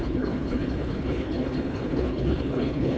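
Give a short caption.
CN freight train of boxcars and tank cars rolling through a level crossing: a steady rumble of the cars passing on the rails.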